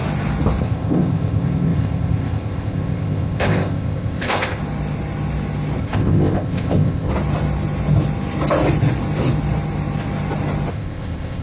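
Handling noise from searching for a replacement part: scattered rustles with a few sharp knocks about four and nine seconds in, over a steady low hum.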